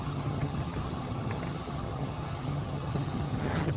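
High Breeze ceiling fan coasting down after being switched off, its slowly turning blades giving a low, steady rumble with a few soft knocks. A brief rushing noise comes near the end.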